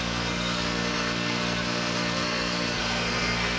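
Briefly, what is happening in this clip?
Thermwood M-90 five-axis CNC router running steadily, its spindle-driven cutter machining a pattern in MDF: a continuous machine noise with a steady high whine over low hums.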